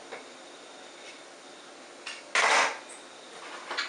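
A single short clatter about two and a half seconds in, a plastic fletching jig being set down and pushed aside on a wooden tabletop, with faint handling ticks around it.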